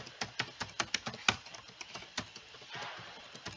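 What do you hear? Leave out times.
Typing on a computer keyboard.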